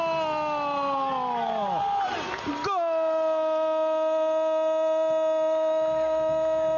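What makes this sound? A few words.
commentator shout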